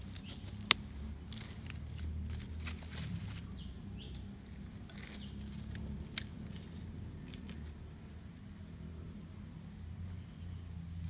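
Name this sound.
dry leaves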